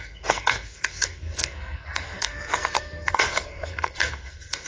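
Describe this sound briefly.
Animal calls in the background.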